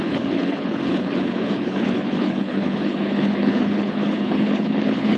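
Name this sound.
motorcycle engine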